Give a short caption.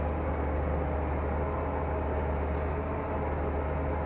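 Zetor 12145 tractor's diesel engine running steadily under load while pulling a drag harrow across a field, heard from inside the cab as a deep, even drone.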